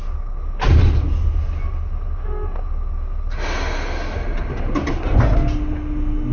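Sliding passenger doors of a Seibu 2000 series electric train, heard from inside the car: a heavy thud, a short burst of air hissing, then a second thud, over a steady low hum of the stopped train. A steady tone from the car's equipment comes in near the end.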